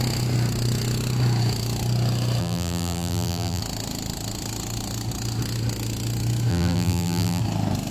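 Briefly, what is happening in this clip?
Small engine-driven shredder running steadily, with an even, fast pulsing hum throughout.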